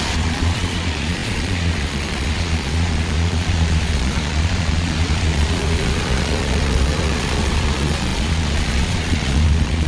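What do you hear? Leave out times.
Heavy rain pouring steadily, an even hiss with a low rumble underneath.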